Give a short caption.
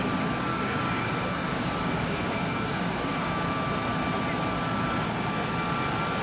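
Loud, steady turbine noise from a Boeing 747-8F standing on the ground: a constant rumble with a thin, unchanging whine on top.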